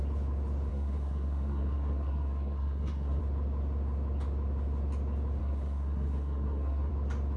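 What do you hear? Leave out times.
Steady low engine drone with a constant hum, unchanging throughout, from an idling heavy vehicle.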